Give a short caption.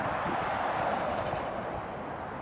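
Motorway traffic: heavy lorries and other vehicles passing at speed, their tyre and engine noise swelling and fading as each goes by, with some wind on the microphone.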